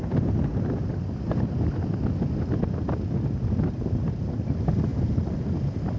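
Wind buffeting the microphone on a moving ride: a loud, steady low rumble with faint scattered ticks.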